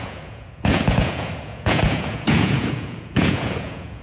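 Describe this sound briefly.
Re-enactment gunfire from blank-firing small arms: irregular single shots mixed with quick strings of shots, each crack trailing off in an echo.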